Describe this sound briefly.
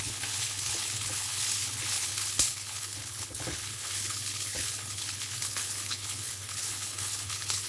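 Boiled papaya leaves with chili, shallot and garlic sizzling in a frying pan as they are stir-fried, with the spatula knocking and scraping the pan now and then. A steady low hum runs underneath.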